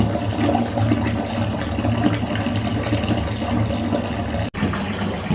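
Bath tap running into a filling bathtub: a steady rush and splash of water. It cuts out for an instant about four and a half seconds in.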